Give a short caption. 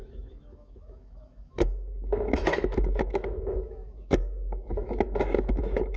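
Airsoft guns firing in a skirmish.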